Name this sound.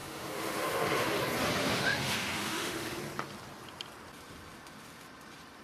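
sparkler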